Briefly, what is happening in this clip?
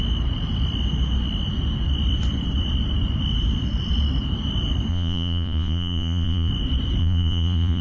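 Crickets and other night grass insects chirping: a steady pulsing trill at one pitch.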